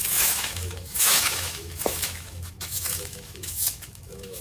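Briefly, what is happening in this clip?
Irregular rustling and brushing noises, some louder strokes among them.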